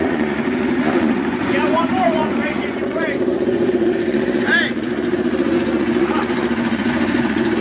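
A car engine running steadily at idle, an even low hum that does not rise or fall. A few short shouted voices come through over it.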